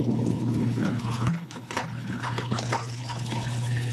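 Kitchen faucet running hot water into a stainless steel sink, with a steady low hum under the splashing. A sharp click comes about one and a half seconds in.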